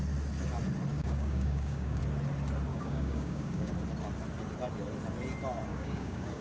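A vehicle engine idling, a steady low hum, stronger in the first few seconds, under speech.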